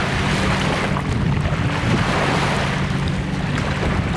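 Choppy lake water lapping and washing onto a gravel shore, with water sloshing around two people wading as they drag a seine net. A steady low hum runs underneath.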